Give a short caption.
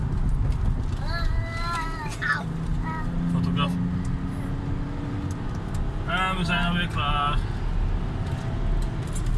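Car engine and road noise heard inside the cabin while driving at speed on a race circuit, the engine note shifting in pitch several times with throttle and gear changes.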